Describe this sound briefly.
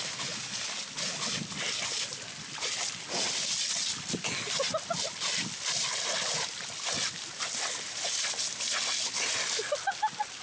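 Water jet from a PVC pipe fountain spraying and splattering as a boxer dog snaps and laps at the stream, with uneven splashy spikes.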